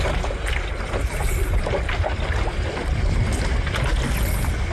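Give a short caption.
Wind noise on the microphone over water lapping against a small boat's hull, with a few faint, irregular knocks and ticks.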